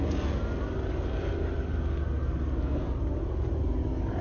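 A steady low engine drone whose pitch slowly wavers.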